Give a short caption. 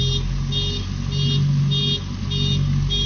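JCB backhoe loader's diesel engine running.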